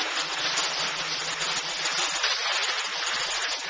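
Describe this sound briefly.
Steady scraping hiss of sliding down a ski run over soft, slushy spring snow.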